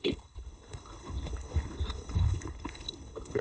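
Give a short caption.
Hands working spice paste into a whole raw duck on a wooden board: soft wet slaps and squelches.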